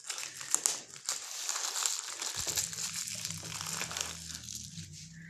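Clear plastic wrapping crinkling as it is pulled off by hand and crumpled, a steady run of small crackles.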